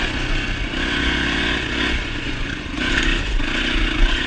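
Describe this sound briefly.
2007 Yamaha YZ450F's four-stroke single-cylinder engine running under a trail ride.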